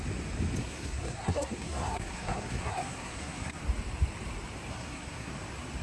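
Wind rumbling on the microphone, with faint voices speaking briefly from about one and a half to three seconds in.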